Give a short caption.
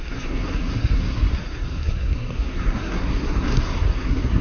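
Mountain bike riding fast down a rough, rocky trail. Wind buffets the microphone in a loud, steady rumble, while the bike rattles and knocks over bumps and rocks.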